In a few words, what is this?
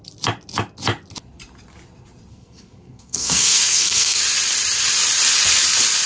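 knife chopping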